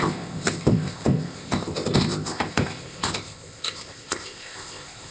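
Perforated steel ladle clanking and scraping against an iron karahi as chicken in tomato gravy is stirred, roughly two knocks a second, over a steady sizzle of the frying.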